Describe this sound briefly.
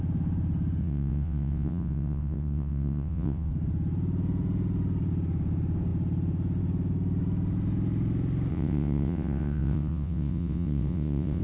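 Kawasaki Vulcan 1700 Vaquero's V-twin engine running under way, heard from the rider's seat along with road and wind noise.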